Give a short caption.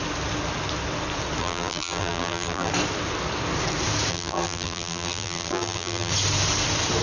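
Onion-tomato masala sizzling in a kadai while a wooden spatula stirs ground spice powder into it, scraping and knocking against the pan.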